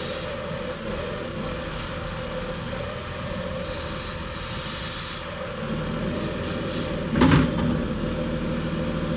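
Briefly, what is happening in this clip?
Volvo L120H wheel loader's diesel engine running steadily as it works with a raised bucket of dirt, with a few short knocks.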